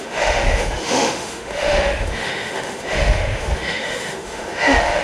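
A cyclist breathing hard and laboured close to the microphone, a loud breath about every second or so, with air blowing on the mic. The rider is in the middle of an asthma flare-up.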